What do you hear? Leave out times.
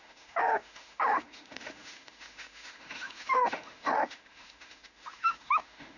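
Blue Gascony griffon cross puppies barking in excitement at a caged rabbit, their first sight of game.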